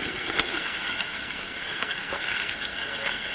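Underwater ambience picked up by an action camera's built-in microphone: a steady hiss with scattered faint ticks and one sharper click shortly after the start.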